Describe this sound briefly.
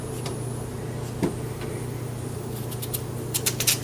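Peeled potatoes being handled and cut with a knife on a plastic cutting board.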